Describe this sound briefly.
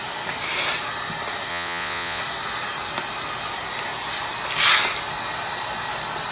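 Electric heat gun running steadily, blowing hot air to shrink plastic wrap around a gift, with a few short rustles of the film.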